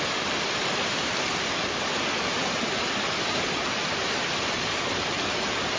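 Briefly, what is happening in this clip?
A 60 m waterfall's water crashing down, a loud, steady rush heard close to the falling water and spray.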